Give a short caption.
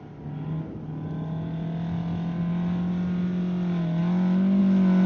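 Toyota Corolla AE86's four-cylinder engine revving hard as the car slides and spins its tyres on loose dirt. A long climb in revs comes first.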